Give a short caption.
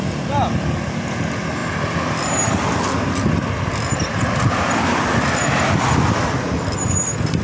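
Road traffic heard from a moving bicycle: cars and motorcycles running past over a constant rush of noise.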